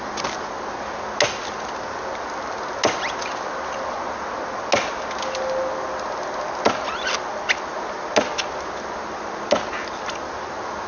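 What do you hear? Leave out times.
A hatchet chopping at the lower end of a wooden stake.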